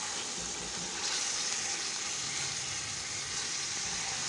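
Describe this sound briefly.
Chicken pieces sizzling as they fry in hot ghee in a kadai.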